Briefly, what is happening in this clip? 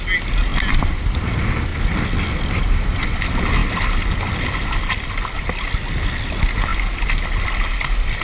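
Water sloshing and splashing around a sit-on-top kayak on the open ocean.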